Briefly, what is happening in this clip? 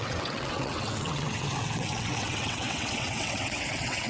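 Water running steadily out of an irrigation hose and trickling into the flooded basins around pepper trees.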